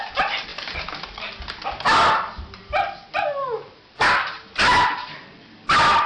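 A small black curly-coated dog barking: five loud, sharp barks spaced about a second apart through the second half, with softer barks before them and a couple of short yips that fall in pitch a little past the middle.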